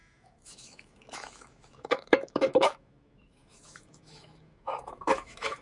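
Bare sandblasted metal first aid tin handled with gloved hands. The box is set down and its hinged lid is worked open, giving two bursts of sharp metallic clicks and scrapes.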